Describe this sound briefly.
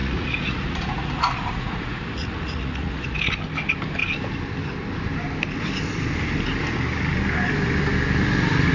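Steady low hum and background noise with a few light knocks while the welder stands ready.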